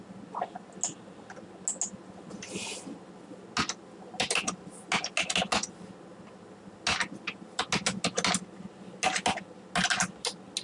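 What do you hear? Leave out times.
Computer keyboard typing.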